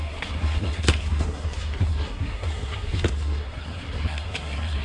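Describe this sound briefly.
Mountain bike riding down a leaf-strewn dirt singletrack: a steady low rumble of wind buffeting and bike vibration on a bike-mounted camera's microphone, with scattered sharp clicks and rattles from the tyres and frame over the trail.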